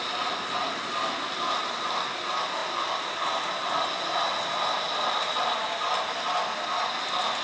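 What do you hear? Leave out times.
Model steam locomotive running along the track, pulling a string of freight cars, with a steady, unbroken running sound.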